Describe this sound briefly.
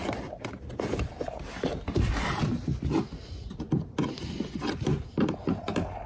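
Plastic inner door trim panel of a Toyota HiAce being handled and worked apart on a wooden workbench: irregular clicks, scraping and knocks of plastic against wood, with a few sharper knocks spread through.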